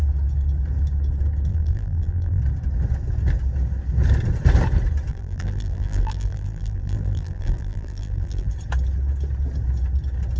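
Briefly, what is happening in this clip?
Cabin noise of a Honda SUV driving on a dirt road: a steady low rumble of tyres and engine.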